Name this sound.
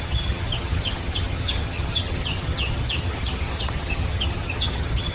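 bird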